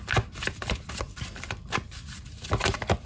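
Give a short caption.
A deck of tarot cards being shuffled in the hands.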